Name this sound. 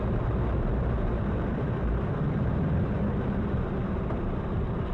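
vehicle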